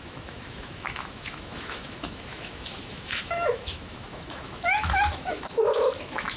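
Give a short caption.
Kitten mewing.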